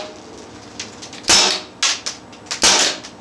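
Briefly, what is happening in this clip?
Crosman AK1 CO2 BB rifle firing single shots on semi-auto with blowback.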